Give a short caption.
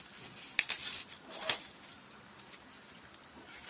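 Small knife cutting the core out of an apple half: faint crisp cuts and scrapes.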